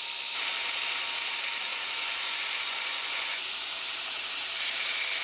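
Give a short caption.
Steel key blank being ground on a 2x72 belt grinder: a steady hissing grind of the abrasive belt against the metal, shifting in level several times as the piece is pressed and repositioned.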